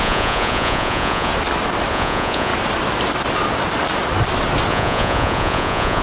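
Steady rain: an even hiss with many separate drops ticking on surfaces.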